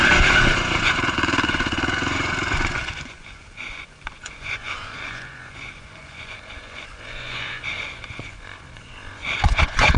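Honda CRF450 dirt bike's 450 cc four-stroke single running under way, its note dropping away sharply about two and a half seconds in as the bike comes to a stop, leaving a low, quiet rumble. Loud knocks and rubbing near the end.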